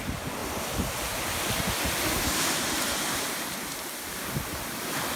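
Surf breaking on the beach, with wind buffeting the microphone in irregular low thumps.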